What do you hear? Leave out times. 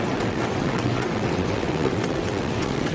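A JS-class 2-8-2 steam locomotive hauling a long freight train approaches and passes.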